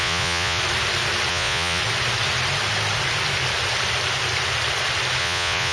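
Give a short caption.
Shallow river water running over a broad shelf of flat rocks: a steady rushing hiss with a low rumble beneath, unchanging throughout.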